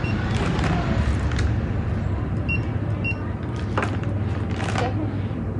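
Handheld barcode scanner beeping twice, about half a second apart, as items are scanned, with crinkling of plastic snack packets being handled over a steady low hum.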